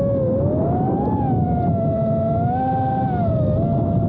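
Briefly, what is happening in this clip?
Emax Babyhawk 2 HD FPV quad's brushless motors and propellers whining in flight.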